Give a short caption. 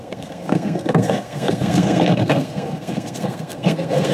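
Cabin air filter being slid and pushed into its plastic housing under the cowl panel: scraping and rustling with scattered clicks and knocks.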